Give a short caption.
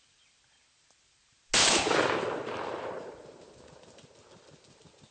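Wild turkey calling, a run of about seven short, evenly spaced notes.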